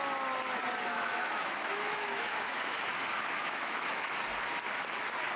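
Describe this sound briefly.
Large audience applauding steadily, with a few scattered voices calling out over the clapping.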